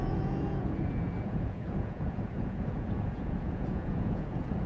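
Steady low rumble of a car's tyres and engine heard from inside the moving cabin. A faint held tone fades out in the first second or so.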